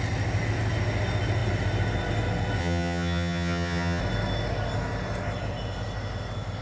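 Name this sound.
freight train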